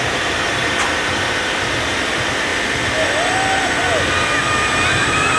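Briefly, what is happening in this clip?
Intamin tire-propelled launched roller coaster train rolling out of a tunnel over a tire-driven section of track: a steady rumble with a steady whine from the turning drive tires.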